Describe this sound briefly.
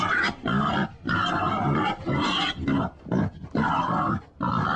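A tiger growling and roaring in a run of short, repeated calls.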